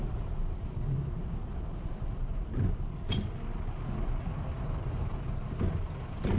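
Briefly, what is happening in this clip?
Street traffic noise with a steady low rumble.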